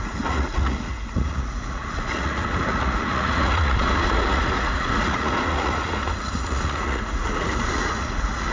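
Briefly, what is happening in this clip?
Snowboard sliding and carving down a groomed slope, its base and edges scraping over the snow in swells, with wind rushing over the camera's microphone.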